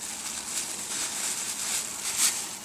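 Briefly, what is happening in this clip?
Irregular rustling and crackling.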